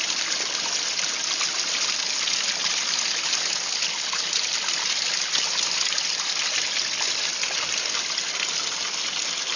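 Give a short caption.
Small hillside spring trickling and splashing in a thin fall over rock.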